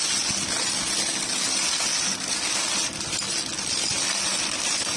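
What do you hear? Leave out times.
Clear plastic wrapping crinkling and rustling as the fan's packaged parts are handled, with a few sharp clicks and knocks.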